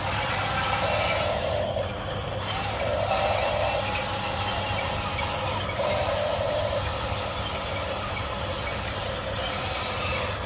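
Electric gear motors of Huina radio-controlled toy excavators whining in runs of a second or two as the boom, arm and bucket move, over a steady low hum.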